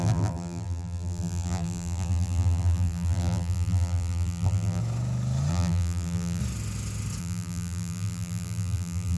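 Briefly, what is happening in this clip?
Engine of a competition off-road four-wheel drive revving hard and backing off over and over as it drives a rough course, the pitch rising and falling.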